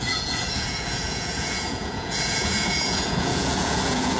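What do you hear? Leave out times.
Electric-locomotive-hauled passenger express passing close by.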